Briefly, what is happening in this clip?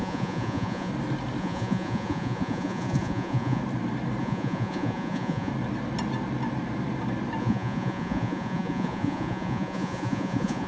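Steady low mechanical hum.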